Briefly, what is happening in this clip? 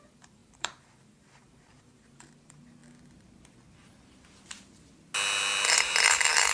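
Clicks and knocks of a small rotary tool and its accessories being handled on a bench, with two short meow-like cries.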